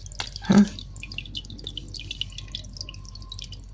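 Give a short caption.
Aquarium water dripping and trickling in a steady stream of small drops over a constant low hum.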